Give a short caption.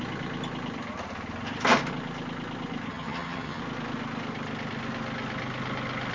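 Compact tractor engine running.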